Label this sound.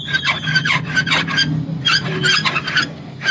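valve seat cutter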